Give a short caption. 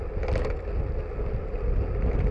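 Wind buffeting and road rumble on a bicycle-mounted camera's microphone as the bike rides along the road, with a few sharp clicks and knocks.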